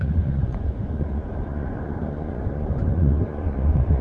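Low, steady rumble of wind on the microphone.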